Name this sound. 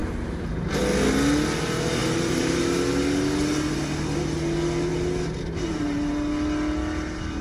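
car engine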